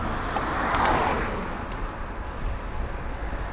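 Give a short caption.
Road traffic heard from a moving bicycle.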